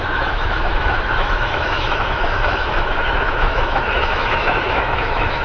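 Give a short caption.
Steam train running along the line: a saddle tank steam locomotive hauling coaches, with a steady mix of wheels on rails and hiss.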